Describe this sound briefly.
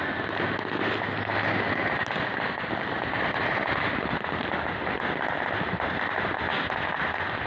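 Many fireworks and firecrackers going off across a city at once: a dense, unbroken crackle of pops and bangs at a steady level, with no single burst standing out.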